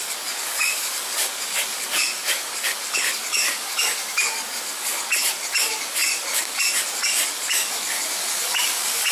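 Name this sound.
hide scraping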